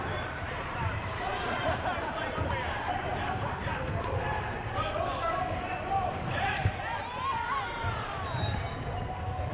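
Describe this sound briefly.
A basketball being dribbled on a hardwood gym floor during live play, with players and spectators calling out and talking, echoing through a large hall.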